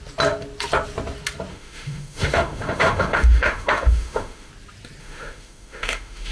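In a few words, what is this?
swingarm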